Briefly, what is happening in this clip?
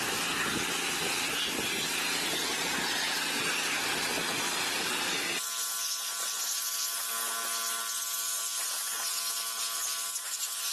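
Pressure washer running steadily, its jet hissing against concrete retaining-wall blocks.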